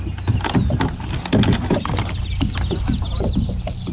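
Irregular knocks and clicks as a small catfish is handled and flops against a plastic fishing kayak while being unhooked, over a steady low hum.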